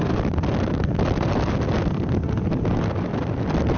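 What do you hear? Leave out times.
Heavy wind buffeting the microphone in the open cockpit of a microlight trike on its landing approach to a runway, with the trike's engine running underneath.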